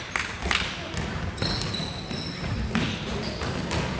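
A basketball bouncing on a gym court in a youth game, several sharp bounces, with players' and spectators' voices behind.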